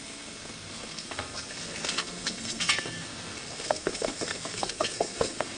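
Horse hooves clopping on hard ground, starting about three and a half seconds in at about five hoofbeats a second, over a steady background hiss. A few scattered light clicks come before them.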